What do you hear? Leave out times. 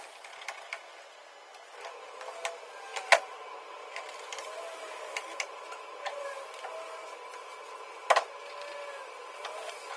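Scattered clicks and knocks of a plastic rear bumper cover being fitted and clipped onto a car body.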